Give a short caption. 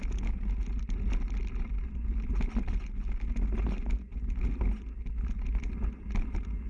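Mountain bike riding fast over a dirt trail, its frame and parts rattling and clicking over roots and rocks, under a steady low rumble of wind buffeting the microphone.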